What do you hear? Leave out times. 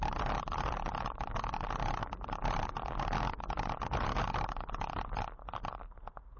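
Wind rushing over a handlebar-mounted action camera and a BMX bike's tyres rolling over a dirt track, full of rattles and knocks from the bike.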